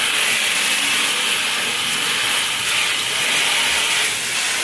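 Handheld shower head spraying water into a bathtub: a steady hiss of running water.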